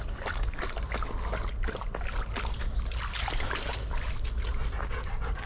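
Belgian Shepherd dog panting as it drinks and wades at the edge of a shallow creek, with water splashing and many irregular light crackles.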